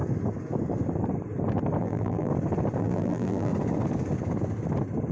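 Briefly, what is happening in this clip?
Wind buffeting the microphone over the rumble and rattle of an open rickshaw moving along a road.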